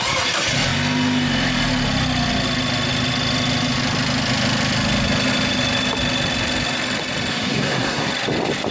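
Nissan Juke's 1.6-litre turbocharged four-cylinder, fitted with an HKS dual exhaust, cranking briefly and starting, its revs flaring up about half a second in and then settling to a steady idle.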